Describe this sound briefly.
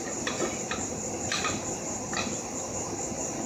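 Scattered metal clicks and clanks of parts and hand tools as a wheelbarrow's wheel and axle brackets are fitted, over a steady high-pitched whine.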